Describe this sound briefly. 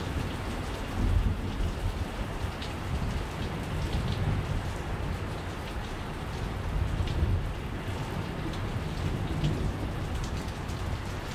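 Steady rain falling.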